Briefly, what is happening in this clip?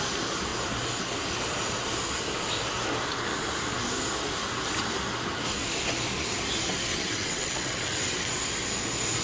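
Steady rumble and rail noise of an Amtrak passenger car in motion, heard from inside the car.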